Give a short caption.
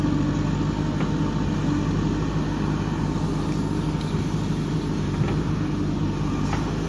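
JCB 3DX backhoe loader's diesel engine running steadily under load as the backhoe digs and loads soil. A few sharp knocks stand out.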